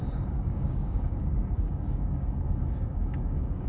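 Steady low rumble of a car's engine and tyres on pavement, heard from inside the cabin while driving slowly, with a faint click about three seconds in.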